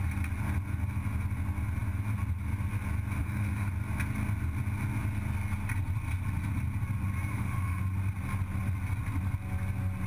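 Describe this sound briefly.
Racing car's engine heard from inside the cockpit, running hard and steady on the circuit, its pitch sliding gently as the revs change.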